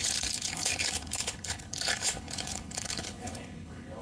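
Foil trading card pack wrapper being torn open and crinkled in the hands: a run of quick crackles that dies away near the end.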